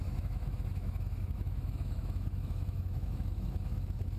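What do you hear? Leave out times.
Powerboat engine running at low speed through a channel, a steady deep rumble heard from the boat's own deck.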